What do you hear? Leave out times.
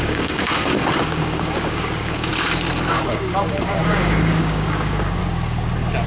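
Jeep Wrangler TJ engine running at low revs while crawling up a rough trail.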